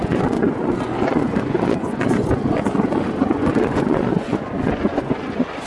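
Distant fireworks going off over a city: a dense run of muffled bangs and pops over a steady noisy background, with wind on the microphone.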